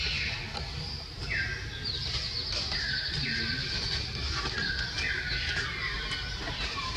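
Outdoor tree-canopy ambience: repeated high-pitched chirping calls that step down in pitch, over a low rumble, with a few sharp clicks.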